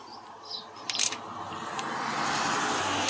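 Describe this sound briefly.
Ratchet wrench with a 14 mm socket tightening the timing-belt tensioner bolt.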